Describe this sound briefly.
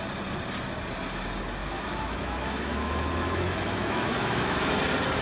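Diesel engine of a Volvo BM A25 articulated hauler carrying a concrete mixer drum, running as the truck drives along a road, with road and tyre noise.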